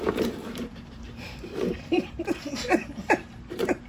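A dog eating up close, chewing and licking up food from a metal tray and the ground in a string of short smacks and crunches.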